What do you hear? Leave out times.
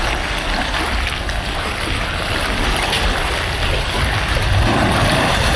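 Small waves washing onto a sandy beach.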